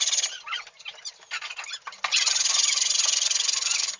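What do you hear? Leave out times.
A long metal rod worked by hand, scraping with a high, squealing rub in long strokes.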